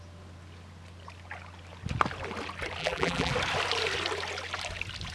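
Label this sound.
water splashing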